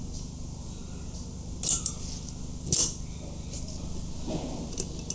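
Small metal parts of a 1960 Pentax S3 film camera clicking as the film advance lever and shutter-speed dial are fitted onto the top of the body: two sharp clicks about a second apart, then fainter ticks, over a low steady hum.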